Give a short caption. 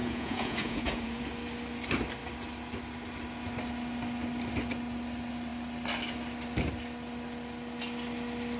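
A garbage truck's diesel engine runs at raised revs with a steady hum.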